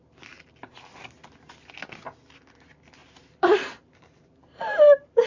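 Glossy pages of a photobook being turned and handled: paper rustling and sliding, with a louder rustle about three and a half seconds in. Near the end, a short excited vocal exclamation.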